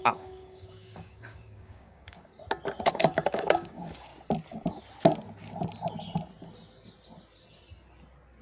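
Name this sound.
air rifle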